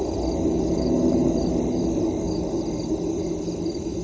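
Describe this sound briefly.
Night ambience of crickets chirping in a steady pulsing rhythm over a low rumble.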